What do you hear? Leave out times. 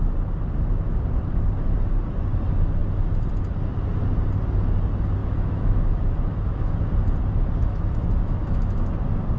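Steady low road and engine rumble heard from inside the cabin of a moving car.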